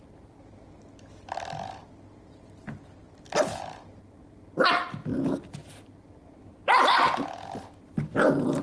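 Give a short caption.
Chocolate Labrador puppy play-barking and growling at a spring door stop, in short bursts.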